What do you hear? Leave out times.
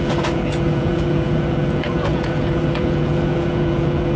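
Steady cabin hum of a Boeing 737-800 taxiing after landing, its CFM56 engines at idle.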